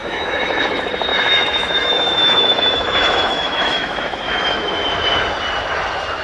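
F-16 fighter jet passing low on landing approach with its gear down: a steady jet roar with a high turbine whine that slowly falls in pitch. It is loudest about two seconds in, then fades a little.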